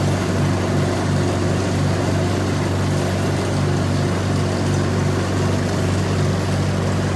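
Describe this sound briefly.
Electric motor driving a compressor, started from a variable speed drive set to 50 Hz.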